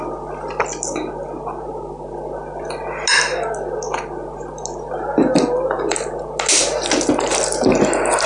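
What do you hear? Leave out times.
A metal spoon ladling nadru yakhni, lotus stem in yogurt gravy, from a ceramic bowl onto brown rice on a glass plate.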